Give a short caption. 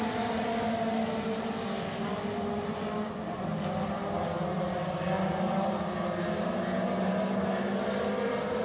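A pack of four-cylinder Pure Pony dirt-track race cars running laps around the clay oval, several engine notes overlapping and slowly shifting in pitch.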